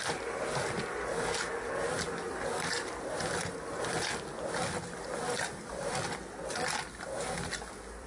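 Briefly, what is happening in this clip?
Brastemp Ative 11 kg top-load washing machine agitating a load in soapy water with the lid open: steady churning and sloshing of water.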